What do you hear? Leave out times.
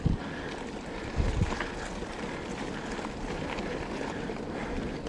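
Steady wind rush on the microphone over the rolling noise of mountain bike tyres on a forest trail, with a few knocks and bumps from the bike now and then.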